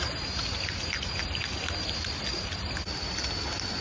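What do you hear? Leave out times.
An otter chewing raw red snapper, with irregular sharp crunches as it bites through the fish.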